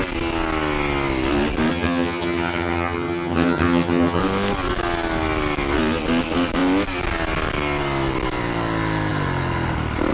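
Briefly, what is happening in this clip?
Yamaha dirt bike engine revving hard, over and over, while riding and wheelieing.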